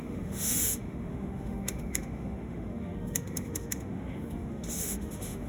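Pencil on paper and paper being handled: two short scratchy strokes, about half a second in and about five seconds in, and a few light ticks in between, over a steady low background hum.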